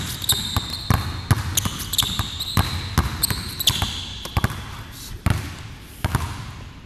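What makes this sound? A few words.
basketball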